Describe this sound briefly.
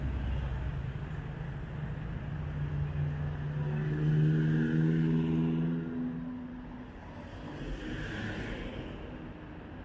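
Street traffic.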